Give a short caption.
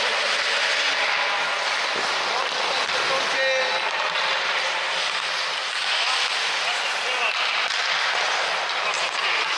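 Indoor ice rink sounds: skates scraping and hissing on the ice, with sharp clacks of hockey sticks and pucks. Voices call out in the background.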